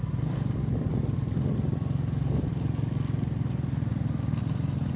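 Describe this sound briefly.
Motorbike engine running while riding.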